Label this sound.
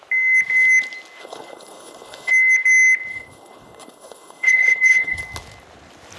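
beeper collar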